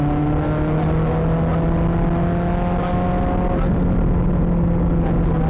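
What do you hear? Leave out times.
Rally car engine heard from inside the cockpit, driven hard on a stage: the revs dip and pick up early on through a corner.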